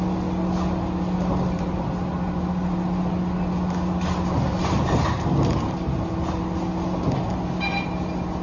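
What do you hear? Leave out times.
Scania K230UB Euro V city bus's diesel engine heard from inside the cabin, running steadily under way with a constant drone.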